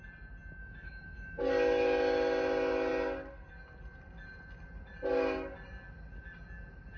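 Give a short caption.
Multi-tone air horn of a Kansas City Southern GE ET44AC locomotive sounding for a grade crossing.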